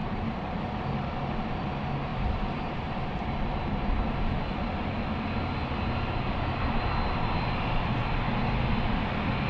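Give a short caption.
Airbus A300-600 freighter's two Pratt & Whitney PW4158 turbofans running at taxi power: a steady jet whine over a rumble.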